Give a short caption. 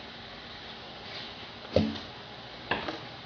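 Metal clicks and clinks from an LQK-300 hand-pumped hydraulic crimper being worked.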